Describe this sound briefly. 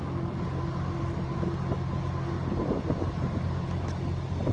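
Heavy machinery running with a steady low drone and a faint high steady tone, with scattered metallic clanks and rattles throughout.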